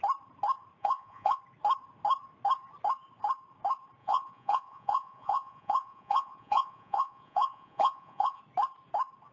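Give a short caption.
White-breasted waterhen calling.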